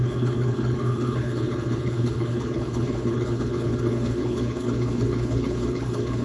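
Electric pottery wheel running steadily with a low hum and a faint whine, while wet hands rub a small lump of fresh clay to center it on the spinning pot.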